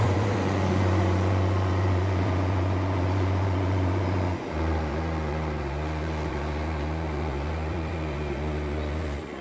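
Boat's engine running with a steady low drone that drops to a lower pitch about halfway through as the engine slows, then falls away near the end.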